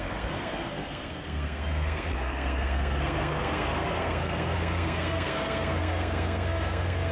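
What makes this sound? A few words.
truck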